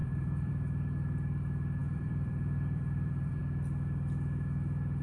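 Semi truck's diesel engine idling steadily, heard from inside the cab as a low, even hum.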